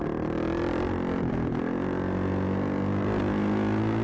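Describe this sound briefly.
Dirt bike engine running under way, its pitch rising and falling again and again as the throttle opens and closes through the gears.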